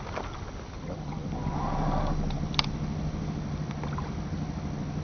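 Bass boat's electric trolling motor humming low and steady, coming on about a second in. A single sharp click sounds about two and a half seconds in.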